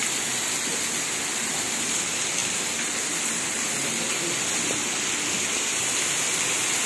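Steady rush of water, a continuous hiss, slowly growing louder toward the end.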